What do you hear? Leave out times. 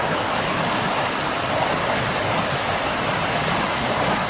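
A shallow, rocky stream rushing steadily over stones.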